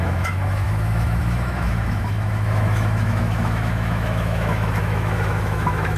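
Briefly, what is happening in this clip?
Engine of a vintage Wallis & Steevens motor road roller running steadily as the roller drives slowly, with a low, even engine note. It is running nicely on a new carburettor.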